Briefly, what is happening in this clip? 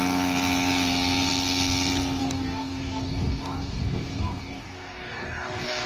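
Engine and propeller of a large radio-controlled model aircraft flying overhead.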